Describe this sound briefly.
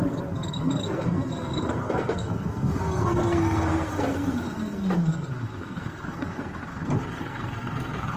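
Road and engine noise from inside a small moving passenger vehicle in traffic.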